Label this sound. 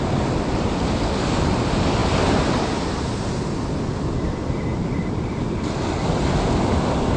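ocean surf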